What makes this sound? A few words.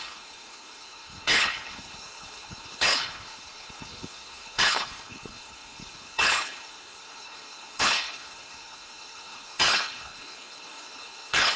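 hammer on anvil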